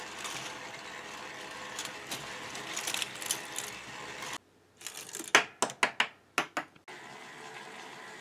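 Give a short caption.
K'NEX plastic parts-feeder machine running off its electric motor: a steady mechanical whirr of gears with irregular clicking and clattering of plastic parts.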